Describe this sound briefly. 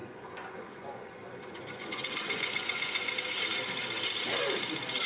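Wood lathe running with a steady hum.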